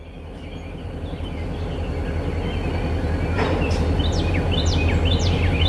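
Birds chirping, fading in, with a quick run of sharp downward-sweeping calls past the middle, over a low rumble that grows steadily louder. There is a single click about three and a half seconds in.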